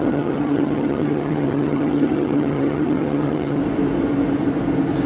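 Laser engraving machine's ventilation running with a steady drone.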